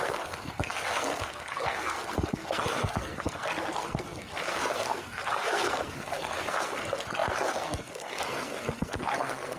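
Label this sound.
floodwater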